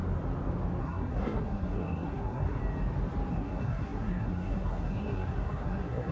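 Steady low outdoor rumble of distant engines and traffic, with faint short high beeps coming and going over it and a brief click about one and a half seconds in.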